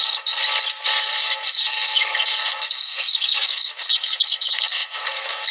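Hands rubbing and scraping over laser-cut balsa kit sheets on a wooden workbench, a dry scratchy sound broken by short pauses.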